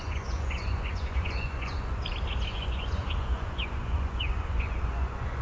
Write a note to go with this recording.
Im Gruga Park Gelände am Pergola Garten nahe der Skulptur Kindergruppe von Heinrich Adolfs. Die Klänge der Vogelstimmen, ein Flugzeug kreuzt den Himmel an einem kühlen Frühjahrstag. Inside the Gruga Park at the Pergola garden near the sculpture child group by Heinrich Adolfs. The sound of the bird voices and a plane crossing the sky. Projekt - Stadtklang//: Hörorte - topographic field recordings and social ambiences